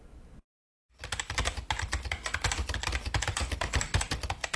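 Typing on a computer keyboard: a quick, dense run of keystrokes that starts a little over half a second in, lasts about four seconds and stops abruptly.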